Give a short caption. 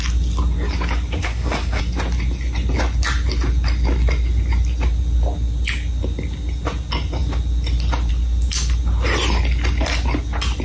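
Close-miked chewing and biting: a person eating pork adobo and rice by hand, with many short wet clicks and smacks of the mouth over a low steady hum.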